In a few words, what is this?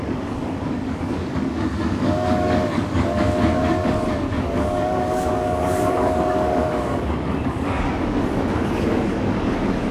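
train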